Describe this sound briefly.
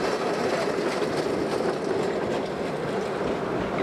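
Electric tram running along street track: a steady rumble and rattle of steel wheels on rail, with repeated clicks over the rail joints and a steady hum under it.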